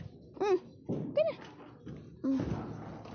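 Tuxedo cat meowing four times in short, rising-and-falling calls, the begging meows of a hungry cat. A thump sounds at the very start.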